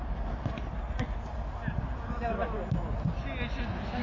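A football being kicked back and forth in a quick passing drill: sharp, separate kicks, two of them about a second apart near the end the loudest. Short shouts from players come between the kicks.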